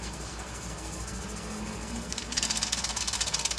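Dry yeast granules shaken out of a small sachet into a glass bowl: a fast, fine rattle lasting about a second and a half near the end, over a steady low hum.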